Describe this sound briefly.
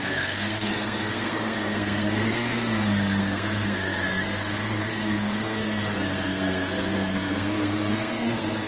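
Bagless upright vacuum cleaner running steadily over a rug, its motor hum and high whine continuous, with the pitch wavering slightly as it is pushed back and forth.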